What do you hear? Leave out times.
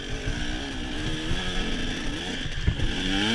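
Dirt bike engine on the throttle, its pitch climbing and falling as it revs up and backs off.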